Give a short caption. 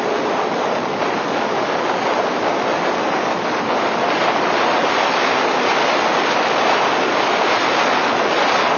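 Steady rushing road noise of cars driving through a road tunnel.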